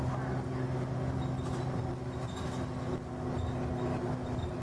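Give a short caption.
Interior sound of a Nova Bus LFS under way: its Cummins ISL9 inline-six diesel running steadily with road rumble.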